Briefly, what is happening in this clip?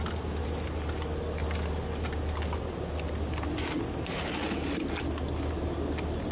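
Foil-faced ceramic fibre mat crinkling and scraping as it is handled and cut with a utility knife.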